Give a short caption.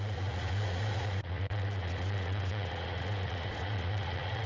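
250cc go-kart engine running hard at steady revs, heard on board with a loud, even drone and a rushing noise over it.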